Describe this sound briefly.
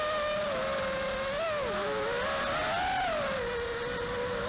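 The Xnova 2204 2300kv brushless motors and HQ 5040 tri-blade propellers of a 5-inch FPV racing quadcopter whining in flight, heard from its onboard action camera.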